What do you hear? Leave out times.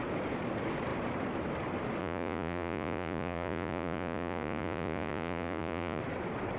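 Steady rushing noise with no distinct events, like wind or running water.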